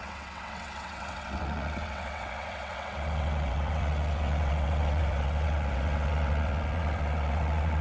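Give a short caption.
County four-wheel-drive tractor's Ford diesel engine running steadily under load while pulling a plough.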